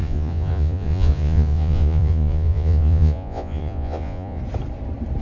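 Ford pickup truck driving on a dirt trail, heard from inside the cab: a heavy rumble of engine, tyres and wind that drops to a lighter rumble about three seconds in.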